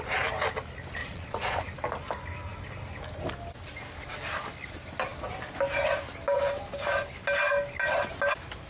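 Wooden spoon stirring thick chili sauce in a frying pan, then scraping the pan out into a glass bowl. Near the end come several sharp knocks and clinks with a short ring. Crickets chirp steadily in the background.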